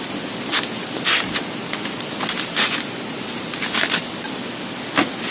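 An aluminium engine piston from a CF Moto 2V91W ATV engine being turned over in the hand on a paper-covered bench: a dozen or so short, light clicks and rustles of metal and paper, scattered throughout.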